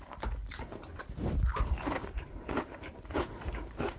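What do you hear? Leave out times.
Close-miked eating: crisp crunching and chewing of batter-fried red peppers (gochu-twigim), with many sharp irregular crunches.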